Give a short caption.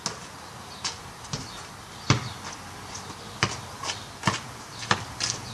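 A basketball being bounced and shot at a hoop: a scatter of separate thuds at uneven spacing.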